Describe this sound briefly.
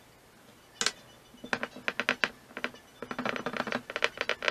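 Light clicks and knocks of hands handling a ceramic pie dish and chopping board while puff pastry is laid over the dish and pressed onto its rim.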